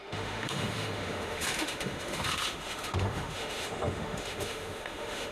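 Outdoor wildlife recording: short animal calls and sharp sounds, roughly one a second, over a steady hiss, the strongest about two and a half seconds in.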